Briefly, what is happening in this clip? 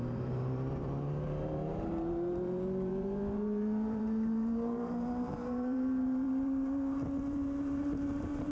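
Sport motorcycle engine under way, heard from the rider's seat.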